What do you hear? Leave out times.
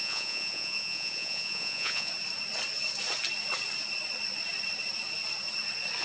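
Steady high-pitched insect drone holding one pitch, over a faint hiss. A few faint snaps or clicks come through it.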